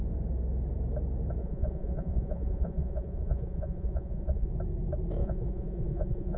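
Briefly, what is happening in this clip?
Scania R450's 13-litre straight-six diesel running steadily on the move, a low rumble heard inside the cab.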